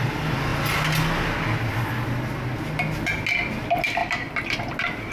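A metal spoon clinking against a steel bowl, a quick run of sharp, ringing clinks in the second half, as lemon juice is spooned over the spiced fish.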